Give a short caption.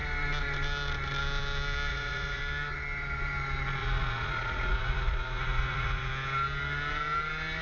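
Go-kart engine heard onboard under hard driving. Its pitch climbs steadily as it accelerates.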